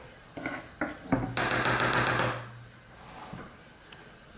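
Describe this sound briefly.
Kitchen food-prep sounds: a knife scraping soft cooked food off a wooden cutting board, and utensils clinking and knocking against glass bowls and foil pans. There is low speech at times and a short rushing noise late on.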